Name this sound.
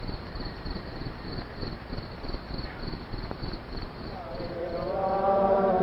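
cricket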